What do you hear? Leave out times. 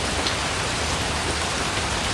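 Steady rain falling, a constant even hiss of rain with no break.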